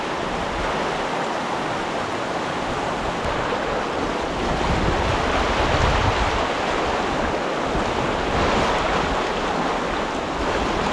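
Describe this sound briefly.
Fast-flowing river running high, a steady rushing hiss of water.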